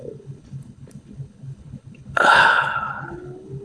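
A person sighs a little past halfway: one long breathy exhale that fades out over about a second and a half.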